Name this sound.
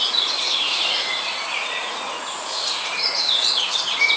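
birds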